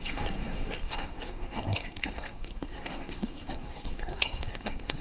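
Cooked shellfish shell being cracked and peeled apart by hand close to the microphone: quick, irregular crackles and clicks.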